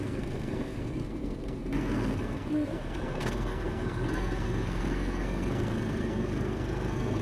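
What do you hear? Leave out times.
Small go-kart engine running steadily as it drives the boat kart along.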